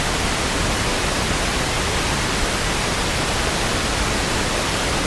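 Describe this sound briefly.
Steady, even hiss of recording noise with no other distinct sound.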